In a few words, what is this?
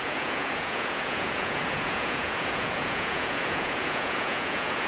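rain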